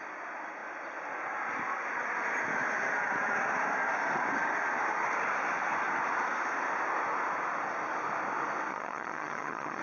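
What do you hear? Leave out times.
Boeing 747-400's four jet engines at taxi power as the airliner rolls slowly along the runway.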